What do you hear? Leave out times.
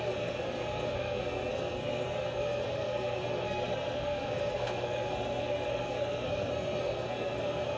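A steady, unchanging noisy drone with a faint hum in it, at the same level throughout.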